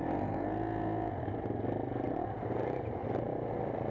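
Off-road dirt bike engines running at low revs, with a brief rise and fall in engine pitch around a second in.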